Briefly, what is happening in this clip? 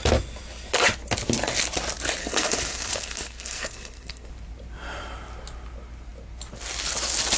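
Hands opening a cardboard box of trading cards and handling its contents: crinkling, rustling and tearing of wrapping and cardboard.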